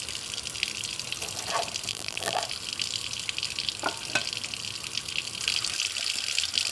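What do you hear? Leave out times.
Food sizzling in a frying pan over a gas burner.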